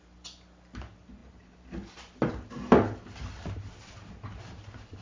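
A few light wooden knocks and clunks as a pine 1x4 board is fitted against the legs of a table frame and a glue bottle is set down on the workbench. The loudest knock comes a little past two and a half seconds in.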